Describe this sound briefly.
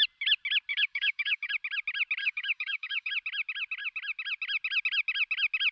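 Bar-tailed godwit calling: harsh, nasal notes given singly and in pairs.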